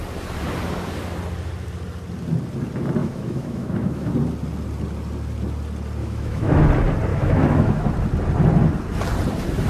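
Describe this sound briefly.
Thunderstorm: rolling thunder over steady rain.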